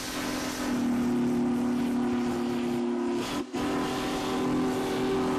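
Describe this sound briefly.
Union Pacific 4014 Big Boy steam locomotive's chime whistle blowing one long, steady, several-note blast over the hiss and rumble of the passing engine.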